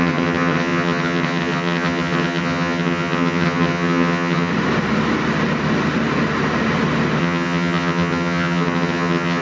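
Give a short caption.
Cabin noise of a high-wing light airplane in level flight: the piston engine and propeller drone steadily, a low hum of several steady tones under an even rushing noise, with no change in pitch or level.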